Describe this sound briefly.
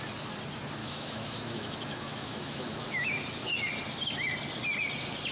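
Songbirds chirping: two runs of short, quick rising-and-falling notes, over a steady low outdoor hum.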